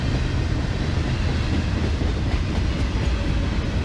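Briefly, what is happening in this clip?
Freight cars of a passing BNSF manifest train rolling by on the rails: a steady, continuous wheel-on-rail noise from boxcars, hoppers, flatcars and tank cars.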